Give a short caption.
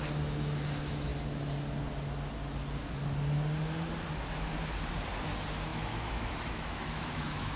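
Road traffic with a motor vehicle's engine running.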